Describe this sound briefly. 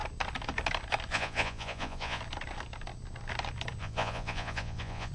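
Typing on a computer keyboard: irregular runs of quick keystroke clicks, over a steady low hum.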